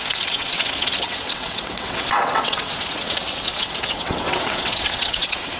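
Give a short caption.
Butter with minced garlic and paprika sizzling in a hot cast iron skillet over a charcoal fire.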